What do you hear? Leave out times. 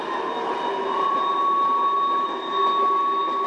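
A train rolling past, its wheels running on the rails with a steady high ringing tone above the rumble.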